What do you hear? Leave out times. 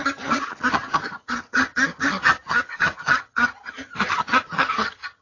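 Ducks feeding on dried corn kernels.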